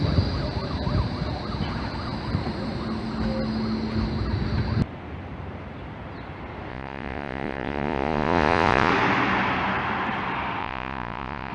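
A De Lijn Albatros low-floor tram rolling past on street track, its running noise carrying a steady high whine, cut off abruptly about four and a half seconds in. Then a rushing noise swells to a peak and fades.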